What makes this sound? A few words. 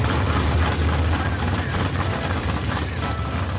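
engine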